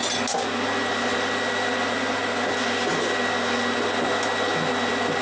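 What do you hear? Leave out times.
Steady hum of the welding machine and its cooling fan.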